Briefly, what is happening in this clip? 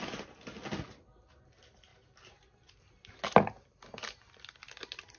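Plastic candy packaging crinkling and rustling as it is handled.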